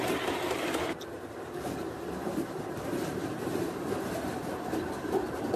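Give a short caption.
Gauge 1 model train running on its track: a rumble of wheels on rails and the motor's whirr, swelling as the train approaches and staying loud as the coaches pass close by. Four faint short chirps come first.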